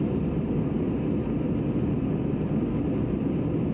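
Steady low roar of an Airbus A320 in flight, its engines and the airflow over the fuselage heard from inside the passenger cabin.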